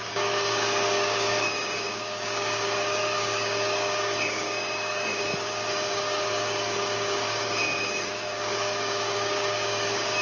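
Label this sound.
table saw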